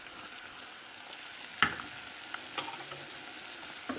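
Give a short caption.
Green beans and potatoes frying with a steady sizzle in a stainless steel pot, while a metal spoon stirs and scrapes against the pot in clusters of quick strokes.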